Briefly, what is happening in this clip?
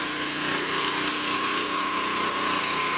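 Road traffic: vehicle engines running and passing steadily.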